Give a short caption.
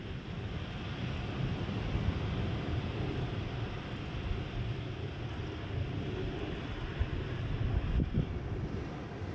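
Wind rumbling steadily on the camera microphone.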